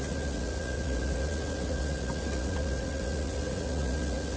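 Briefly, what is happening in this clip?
Steady low background hum with a faint, thin, steady high tone. No distinct handling or tool sounds stand out.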